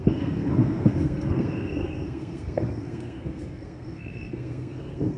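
Night insects calling in short repeated trills, one about every second or so. Under them is a low rumble with a few dull thumps, loudest about half a second in.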